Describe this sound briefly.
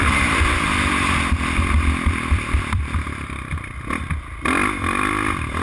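Dirt bike engine revving up and dropping back again and again as the rider works the throttle and gears.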